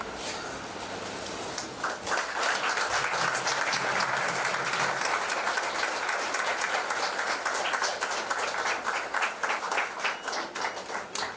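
Audience applauding, a dense patter of clapping that swells about one and a half seconds in and thins out near the end.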